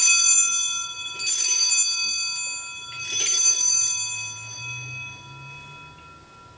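Altar bells rung three times at the elevation of the host, the sign of the consecration at Mass. Each shake is a bright jangle of several small bells, about a second and a half apart, and the ringing fades out over a few seconds after the third.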